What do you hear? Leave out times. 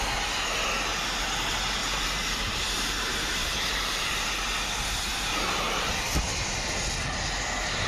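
Gas torch burning with a steady, continuous hiss as its flame is worked over a scrap radiator to melt it out.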